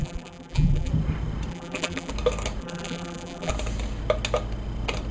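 Light, irregular plastic clicks and taps as a toddler's fingers work the top of a small plastic tube-shaped container, over a steady low hum.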